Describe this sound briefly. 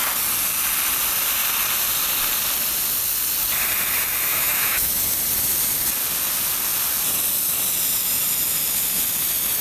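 Spray gun hissing steadily as it sprays grey paint onto small parts of a model locomotive.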